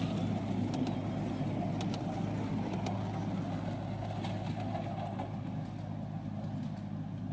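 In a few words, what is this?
miniature train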